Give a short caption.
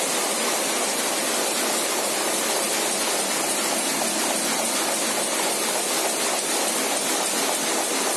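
Komori Lithrone 426 four-colour sheetfed offset press running.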